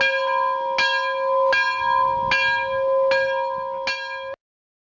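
A single bell struck at a slow, even pace, about one stroke every 0.8 seconds, each stroke ringing on into the next, like a toll. It cuts off suddenly about four and a half seconds in.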